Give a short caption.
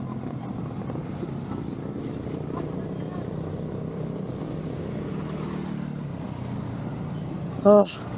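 Engine of a nearby motor vehicle running steadily at low speed.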